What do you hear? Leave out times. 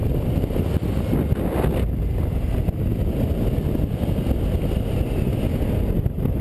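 KTM 990's V-twin engine running steadily as the motorcycle rides.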